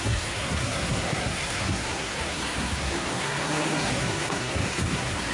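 Rain falling, a steady hiss with irregular soft taps of drops landing on broad taro leaves.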